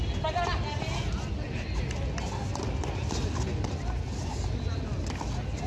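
Voices of players and onlookers during a kabaddi raid, heard over a steady low rumble. A few light knocks come through, the clearest about three seconds in.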